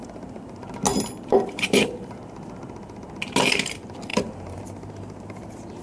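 Small hard parts of a glo Hyper X2 heated-tobacco device clicking and clinking as they are handled and set down during disassembly. There are about five separate knocks: three close together, the sharpest about one and a half seconds in, then two more around three and a half and four and a half seconds in.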